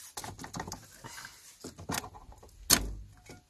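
Clicks, taps and small rattles of a pickup truck's brake master cylinder being handled and worked loose by hand, with one sharper knock about two and a half seconds in.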